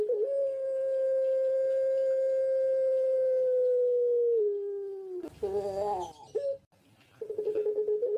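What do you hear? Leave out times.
Caged puter (Barbary dove) giving its long-drawn coo.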